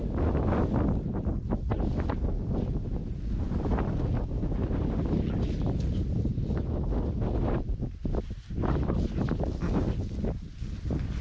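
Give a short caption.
Strong wind buffeting the microphone.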